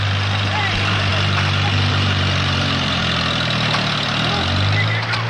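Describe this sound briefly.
A heavy engine running steadily.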